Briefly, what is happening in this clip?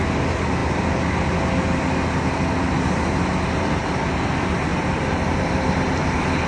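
Volvo A40D articulated dump truck's six-cylinder diesel engine running steadily as the truck drives slowly.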